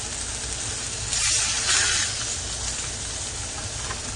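Coated tilapia fillets sizzling in oil in a frying pan, with a louder burst of sizzling from about one and a half to two and a half seconds in.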